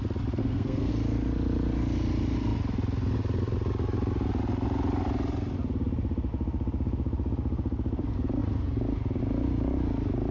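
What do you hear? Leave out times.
Suzuki DR-Z400S dual-sport motorcycle's single-cylinder four-stroke engine running under way, its pitch rising and falling repeatedly as the rider rolls on and off the throttle.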